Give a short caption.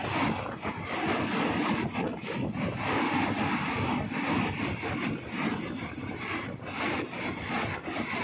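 Diesel-hauled passenger train 257 of the State Railway of Thailand running steadily on the Nam Tok line, its wheels clicking over rail joints in a continuous rumble and rattle.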